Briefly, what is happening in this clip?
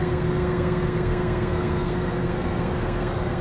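Syn-Trac system tractor's engine running steadily.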